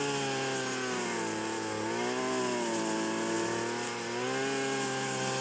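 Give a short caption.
Backpack brush cutter's small petrol engine running under load while its trimmer head cuts tall grass.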